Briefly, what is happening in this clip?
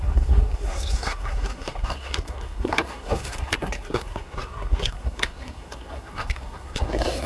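People eating noodle soup: loud slurps of noodles and broth at intervals, with chewing and many short clicks of spoons and chopsticks against black earthenware soup pots.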